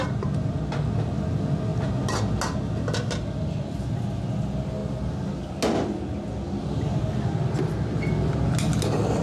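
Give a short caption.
A spatula clacks and scrapes against a pan as spicy pork trotters are stir-fried.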